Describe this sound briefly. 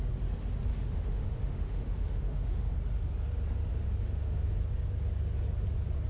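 Low, steady engine rumble of a cabin cruiser motoring past.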